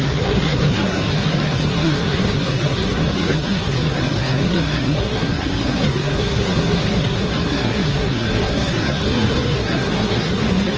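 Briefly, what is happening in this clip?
Cabin noise inside an Embraer E190 airliner taxiing: its General Electric CF34-10E turbofan engines running at taxi power, a steady hum with a low drone and a fainter high whine.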